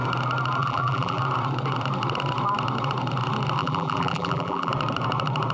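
Motorcycle engine running steadily at an even speed, a constant low drone without gear changes or revving.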